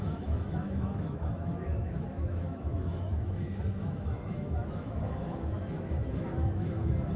berlin, john-foster-dulles-allee: haus der kulturen der welt, terrasse - the city, the country & me: terrace of house of the cultures of the world
at the terrace during a concert of giant sand at wassermusik festival
the city, the country & me: august 5, 2011
Berlin, Germany, 5 August, 21:10